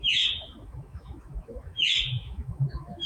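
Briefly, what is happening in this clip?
A bird calling in the trees.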